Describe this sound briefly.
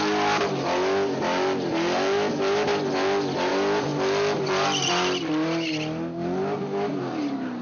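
VT SS Commodore's LS1 V8 held at high revs in a burnout, the spinning rear tyres screeching.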